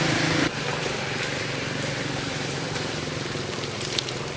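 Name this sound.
voices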